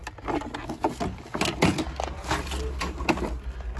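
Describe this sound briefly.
Clattering and rustling of goods being handled in a wire shopping trolley, with plastic packaging crinkling and several sharp knocks.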